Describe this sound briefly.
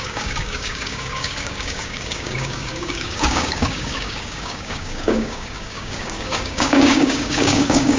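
Aqua regia solution draining through a cloth filter into a bucket, a faint steady trickle and drip. A few sharp knocks break in.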